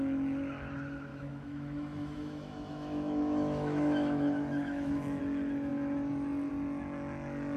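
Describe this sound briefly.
A car spinning its tyres in a sustained burnout: the engine is held at high revs.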